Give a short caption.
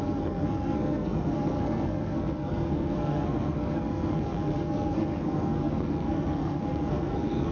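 Boeing 737-800's CFM56-7B jet engines at takeoff thrust, heard from inside the cabin over the wing during the takeoff roll: a loud, steady rushing noise with a low hum of several steady tones.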